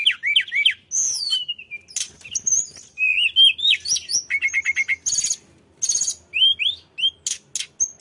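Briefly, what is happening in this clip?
Hill blue flycatcher (sulingan, tledekan gunung) singing a long, loud run of fast, varied high whistled phrases, broken by short rapid trills and brief pauses.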